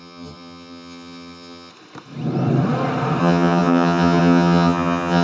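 Car driving noise heard inside the cabin, mostly tyre and road rumble with wind: very faint at first, then rising abruptly about two and a half seconds in to a steady rushing noise.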